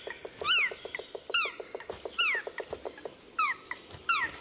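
Black woodpeckers at their nest hole giving short calls that slide down in pitch, repeated about once a second and sometimes in quick pairs. Under the calls runs a rapid train of light taps, about ten a second, from the bird chiselling out the nesting cavity.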